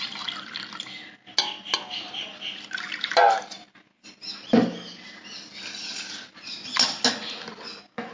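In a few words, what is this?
pouring liquid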